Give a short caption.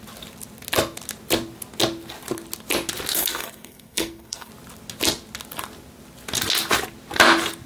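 Hands squishing, poking and stretching a freshly activated fluffy slime, giving irregular sticky pops and crackles.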